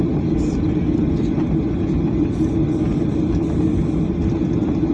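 Jet airliner cabin noise while taxiing: a steady low rumble from the engines at taxi power and the wheels rolling on the concrete, with a steady hum running through it.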